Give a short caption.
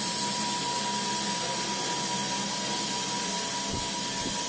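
Portable CNC plasma cutter hissing steadily with air.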